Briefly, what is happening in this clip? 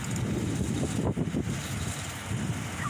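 Sunshine 1100 combine harvester running as it works across the field, a low rumble mixed with wind buffeting the microphone.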